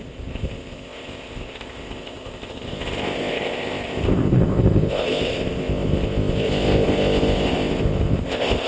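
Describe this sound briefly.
Wind rushing and buffeting the microphone of a helmet-mounted camera on a skier going downhill.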